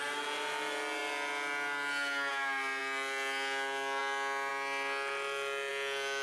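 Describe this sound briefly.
Jointer running and cutting a maple board, a steady whine with many overtones whose pitch sags and recovers as the board is pushed across the cutterhead.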